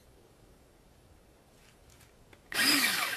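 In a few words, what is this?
electric reel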